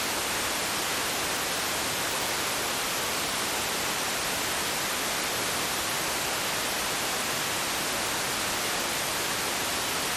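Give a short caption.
Loud, steady static hiss from an FPV headset's analog video receiver. It is the sign of a lost or absent video signal, with the receiver picking up only noise.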